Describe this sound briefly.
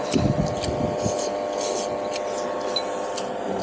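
Eating utensils clinking and tapping against a bowl, a handful of scattered light clinks over a steady background hum.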